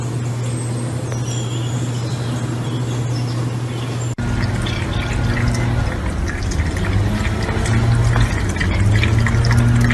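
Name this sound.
running tap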